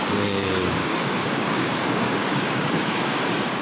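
Shallow, fast river rushing over and around boulders in rapids, a steady, even rush of water.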